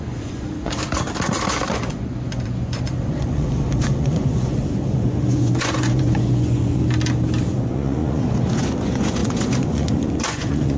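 Shopping cart rattling and rolling on a hard store floor, under a low steady hum. Sharp clacks of boxes and packages being handled come in a quick cluster about one and a half seconds in and singly twice later.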